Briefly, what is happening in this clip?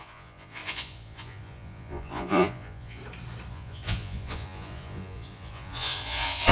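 Scattered clicks and knocks of objects and the camera being handled on a kitchen counter over a steady low hum.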